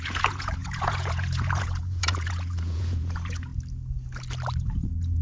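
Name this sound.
water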